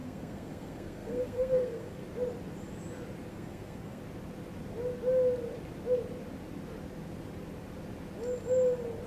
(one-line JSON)
{"title": "Corniglia, hostel - wake up call", "date": "2014-09-07 06:37:00", "description": "morning quietness in the village torn by the rooster call. pigeons hooting in the background. sooner or later the freezer units of a nearby shop had to kick in.", "latitude": "44.12", "longitude": "9.71", "altitude": "78", "timezone": "Europe/Rome"}